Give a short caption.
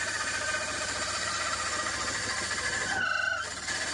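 Bench-mounted electric woodworking cutter running at speed as a wooden board is pushed across its blade, a steady high-pitched whine over a low hum.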